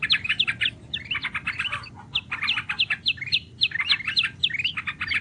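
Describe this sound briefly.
Bulbuls chattering in a dense, fast run of chirps, the noisy calling used as a bird lure.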